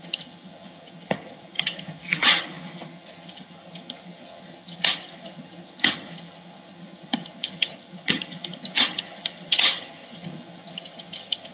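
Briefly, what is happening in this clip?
Wood fire in a fireplace crackling.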